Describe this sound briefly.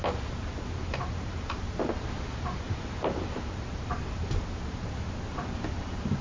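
Hands and fingertips touching a hard surface, giving scattered light taps and clicks at uneven intervals.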